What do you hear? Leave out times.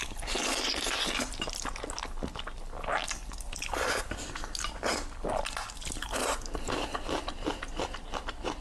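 A person slurping saucy noodles in about six long, noisy slurps, with wet chewing and short mouth clicks in between.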